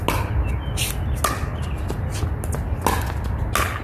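Pickleball rally: paddles striking the hard plastic ball, four sharp pocks with a short ringing tone, spaced about a second apart.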